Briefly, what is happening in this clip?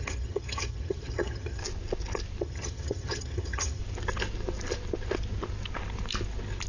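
Close-miked chewing of a mouthful of rice and spicy stir-fried salted fish.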